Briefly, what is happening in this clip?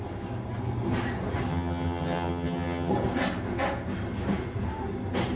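Passenger train running on rails.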